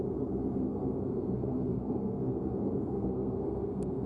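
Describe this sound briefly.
Dash 8 Q400's turboprop engine and six-bladed propeller droning steadily during a ground taxi, heard from a cabin seat beside the propeller.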